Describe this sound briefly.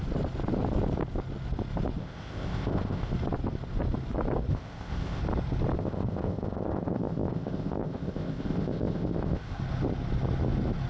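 Motorcycle engine running at a steady speed, with gusts of wind buffeting the microphone.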